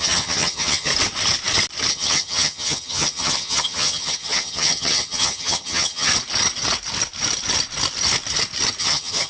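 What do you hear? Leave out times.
Metal crown bottle caps shaken together in a steady, rapid rhythm, giving a continuous bright metallic rattle.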